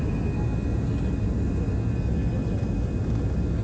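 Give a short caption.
Airbus A319-112 jet engines (CFM56) spooling up for takeoff, heard from inside the cabin.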